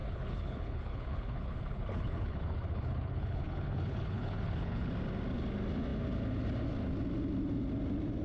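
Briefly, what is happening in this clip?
Honda parallel-twin motorcycle engine under way with a heavy rush of wind.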